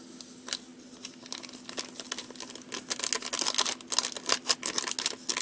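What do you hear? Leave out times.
Foil candy-powder packet crinkling as fingers squeeze and shake the powder out of it.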